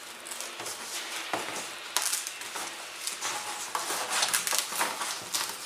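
A knife scoring a stiff white sheet, and the sheet being bent and cracked along the score: irregular scratching with small crackling clicks, getting busier toward the end.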